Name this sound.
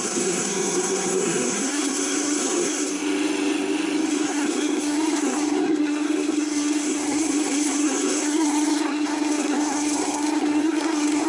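wood lathe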